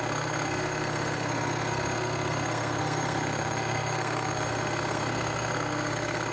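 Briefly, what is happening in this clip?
Front-loading washing machine on a 1200 spin cycle, its drum spinning at a steady high speed with the laundry pinned to the drum wall, giving an unchanging drone with several constant tones.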